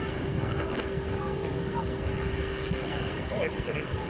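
Low rumble of outdoor wind buffeting a camcorder microphone, with faint distant voices, a steady faint hum and a sharp click about a second in.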